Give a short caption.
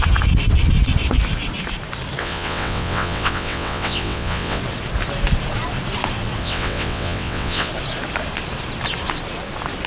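Cicadas shrilling in a steady, finely pulsing high drone, with low rumbling thumps underneath.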